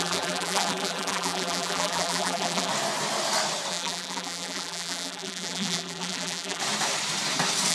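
LEGO City High-Speed Passenger Train 60051 running on plastic LEGO track: its electric train motor whirring and its wheels clattering over the track joints with scattered clicks. It is louder as it passes close at the start and near the end, and quieter midway while on the far side of the layout.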